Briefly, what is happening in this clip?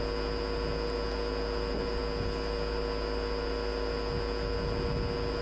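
Steady electrical hum made of several fixed tones, unchanging in level, with no ball strikes or other distinct sounds.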